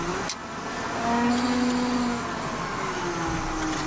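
Cab interior sound of a Volvo BM L70 wheel loader's six-cylinder Cummins diesel running while the loader works. The engine note rises to its loudest about a second in, then eases back and dips again. A single sharp click sounds about half a second in.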